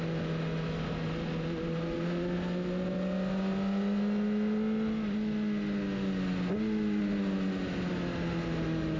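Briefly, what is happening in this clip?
Sportbike engine running hard at sustained revs.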